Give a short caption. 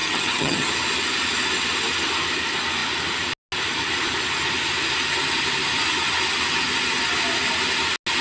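Sawmill band saw running and cutting merbau hardwood planks: a loud, steady, dense industrial noise, broken by a few momentary dropouts.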